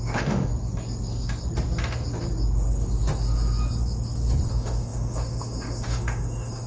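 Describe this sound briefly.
Crickets chirping steadily in a high, even trill, with scattered light knocks and scratches.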